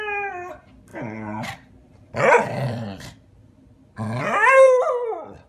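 A pit bull-type dog howling and grumbling in a string of drawn-out calls. A long, steady howl ends about half a second in, then comes a short low call, a louder rough growl-howl near the middle, and a call that rises and falls in pitch near the end.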